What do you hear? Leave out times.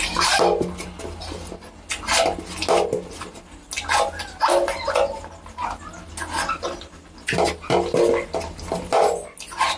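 Close-miked eating sounds: wet chewing and lip smacks.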